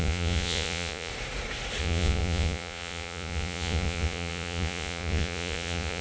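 Wind and road noise inside a moving vehicle: a low, uneven rumble that swells and eases.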